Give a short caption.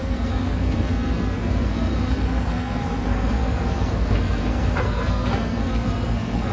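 Diesel engines of hydraulic excavators, among them a Komatsu PC200, running steadily with a low rumble while digging.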